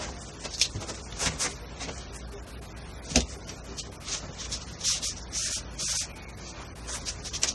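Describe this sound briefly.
A large sheet of leather being shifted and smoothed across a wooden workbench.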